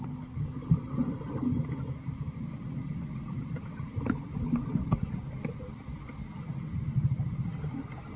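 Muffled low rumble of water moving around an iPhone held underwater while snorkeling, with scattered short clicks and knocks, the sharpest about half a second in.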